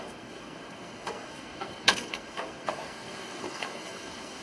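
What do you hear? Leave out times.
Car assembly line ambience: a steady machinery hum with irregular sharp clicks and knocks.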